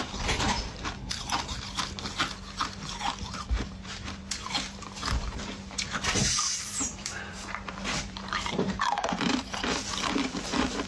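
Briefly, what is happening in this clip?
Hard ice cubes being crunched and chewed close to the microphone.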